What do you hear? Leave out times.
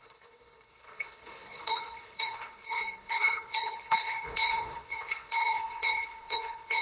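Close-miked eating sounds: chewing and small clicks of chopsticks on dishes.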